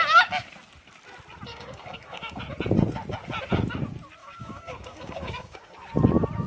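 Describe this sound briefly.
A mixed flock of chickens and ducks feeding, with clucks and other bird calls scattered throughout.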